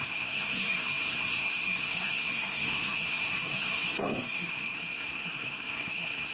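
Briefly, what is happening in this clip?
Large vertical band saw in a sawmill running and cutting through a neem log, with a steady high-pitched whine from the blade.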